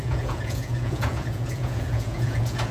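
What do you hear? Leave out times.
Riding inside a slow-moving train: a steady engine drone with frequent clicks and rattles from the wheels on the track.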